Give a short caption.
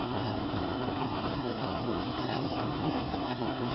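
Diesel engine of a John Deere four-wheel-drive tractor running steadily under load while it pulls a loaded manure tanker and injector through the field.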